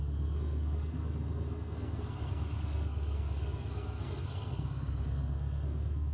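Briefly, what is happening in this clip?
Scania R580's V8 diesel running through an open-pipe exhaust, heard loud from inside the cab while the truck pulls away and accelerates. The note dips and climbs again several times with the gear changes.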